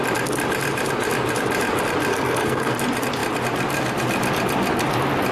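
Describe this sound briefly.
Stepper motors of a DIY tabletop CNC plotter running under computer control, a continuous buzzing with a fast fine ticking as they drive the pencil carriage along the drawing path. The pitch of the buzz shifts now and then as the moves change.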